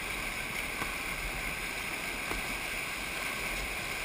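Steady rushing of a class 3–4 whitewater rapid, with no change in level.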